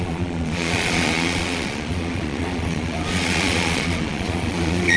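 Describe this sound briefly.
Indian Railways goods train's loaded freight wagons rolling past at low speed.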